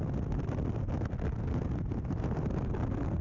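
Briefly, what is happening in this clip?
Steady wind rush on the microphone over the low drone of a 2016 Indian Springfield motorcycle's V-twin engine, riding at a steady speed.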